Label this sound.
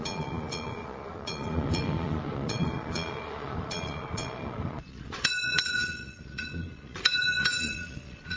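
level crossing bell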